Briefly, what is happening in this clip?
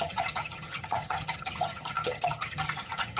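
Wire whisk beating raw eggs in a glass bowl: rapid, irregular clicks of the whisk against the glass, with the wet slapping of the liquid egg.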